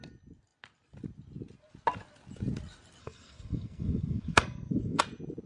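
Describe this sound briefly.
Hammer repeatedly striking pieces of firewood down onto the blade of a cast-iron kindling splitter, splitting them into kindling: a run of sharp knocks in irregular bursts, some with a short metallic ring, with duller knocks of wood between the strikes.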